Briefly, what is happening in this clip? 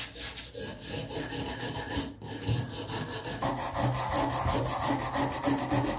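Hand scraper scraping flaking paint and rust off an old pipe wrench's handle and jaw in quick, repeated rasping strokes.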